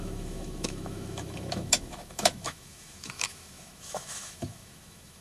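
Volvo car engine idling, then switched off about one and a half seconds in so that only the ignition stays on; the hum dies away. Several sharp clicks follow.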